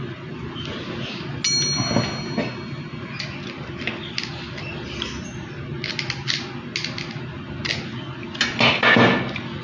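Hands working a small wire connector onto a styrofoam float's bamboo stick: light clicks and rustles over a steady low hum. A short metallic ping comes about two seconds in, and a louder scraping rustle near the end.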